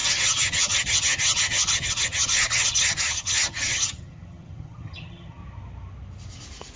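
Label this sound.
sandpaper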